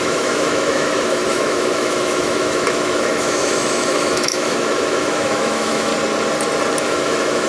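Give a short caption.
Beaten egg cooking in a nonstick frying pan for a rolled omelette: a steady hiss over a low hum, with a few light clicks of chopsticks and spatula against the pan.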